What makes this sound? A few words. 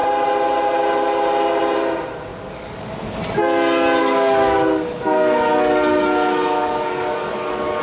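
freight train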